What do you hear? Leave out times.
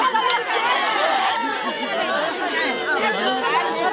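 A dense crowd of mourners' voices, many people talking, calling and crying out at once with no break, women's weeping and wailing among them.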